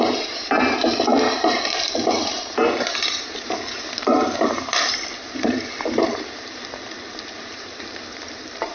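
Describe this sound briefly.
Wooden spoon stirring sliced onion, ginger and garlic frying in a stainless steel pot: two spells of scraping and knocking against the pot, with a faint sizzle of the frying between them.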